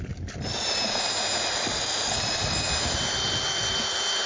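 Corded drill with a paddle mixer whipping quick-setting cement in a plastic bucket. The motor starts about half a second in and then runs at a steady high whine.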